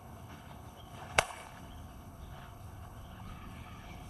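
Softball bat striking a ball: one sharp crack about one and a half seconds in, with a short ringing tail.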